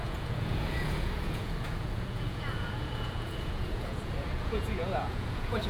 Zhongzheng Rd., East Dist., Chiayi City - Walking on the road
Walking in the traditional market, Traffic sound, Bird sound
Chiayi City, Taiwan, 18 April 2017